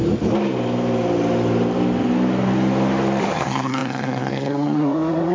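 Renault R.S. 01 race car's twin-turbo V6 running loud at high revs. After a brief break about half a second in, its note climbs slowly and steadily as the car accelerates, then cuts off abruptly at the end.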